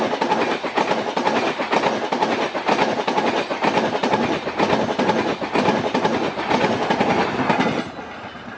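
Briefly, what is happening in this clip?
Express train coaches passing close at speed, their wheels clattering rapidly and loudly over the rail joints.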